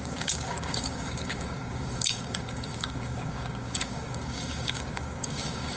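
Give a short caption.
People eating kimchi-jjim with chopsticks close to a microphone: chewing, with scattered sharp clicks of chopsticks against a bowl and a plastic container.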